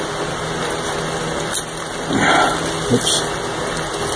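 Handling of 3D-printed plastic bracket parts: a single sharp click a little under two seconds in, then a short scraping burst and a second softer click. A brief low voice-like sound comes around three seconds, over a steady low hum.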